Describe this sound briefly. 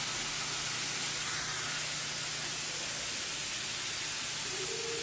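Timesaver wide belt grinder running with a loud, steady mechanical din and hum.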